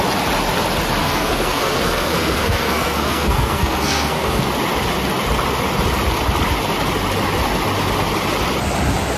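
Steady rushing noise, even across high and low pitches, with no voices.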